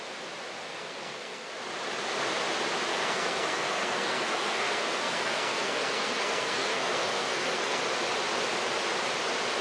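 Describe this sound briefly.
Steady rush of a rocky mountain stream tumbling down small cascades and rapids in a gorge.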